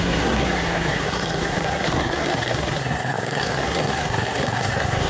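Small motorbike engine running steadily at a low pitch while riding, with a rushing noise over it.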